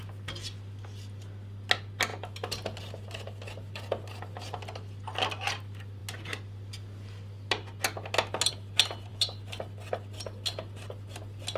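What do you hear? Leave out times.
Screwdriver undoing the mounting screws of a stock AMD CPU cooler: a long run of irregular small metallic clicks and scrapes over a steady low hum.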